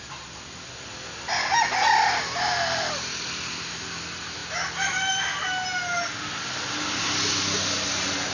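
Roosters crowing: two long crows, one about one and a half seconds in and another about four and a half seconds in, each ending on a falling note, over a steady low hum.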